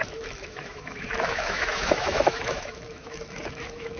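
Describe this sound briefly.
Bicycle tyres rolling through mud, puddles and wet gravel on a dirt track.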